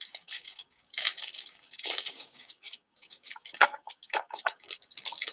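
Plastic wrapping crinkling and crackling in irregular bursts as gloved hands unwrap a sealed pack of trading cards.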